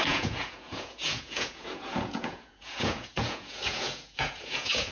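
Husky puppy moving about inside a cardboard box: irregular scraping and rustling of cardboard with short knocks, the loudest a thump right at the start.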